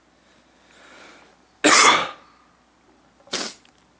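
A man with a cold coughing: a short intake of breath, one loud cough about two seconds in, then a smaller cough near the end.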